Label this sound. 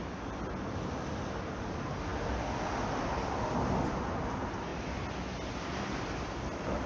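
traffic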